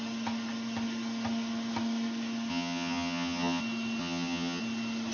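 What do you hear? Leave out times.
Breville centrifugal juicer's motor running with a loud, steady hum. Its pitch dips several times as produce is pressed down the feed chute and the motor slows under the load.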